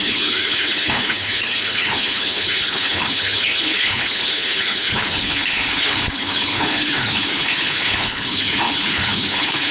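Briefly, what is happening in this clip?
Automatic bottle filling and capping machine running: a steady motor hum and hiss with frequent small clicks and knocks as the star wheel indexes the bottles through filling and capping.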